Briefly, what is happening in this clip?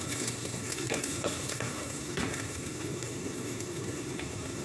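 Diced onion sizzling in hot olive oil in a nonstick frying pan.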